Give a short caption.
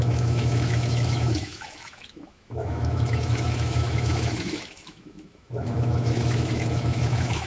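Panasonic 16 kg top-load washing machine agitating a load of clothes in soapy water.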